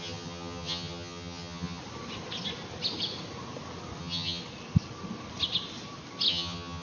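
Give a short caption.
Small birds chirping.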